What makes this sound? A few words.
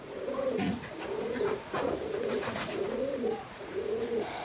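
pigeon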